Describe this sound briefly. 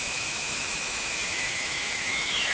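Rotary tool with a cut-off wheel grinding into the brass head of a Winchester 12-gauge shotgun shell, a steady high-pitched grinding whine.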